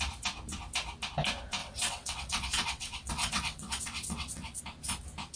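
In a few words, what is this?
dog panting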